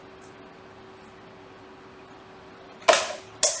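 A faint steady hum, then about three seconds in, two loud, sharp clattering knocks half a second apart as a flexible 3D-printer build plate and its printed plastic parts are handled.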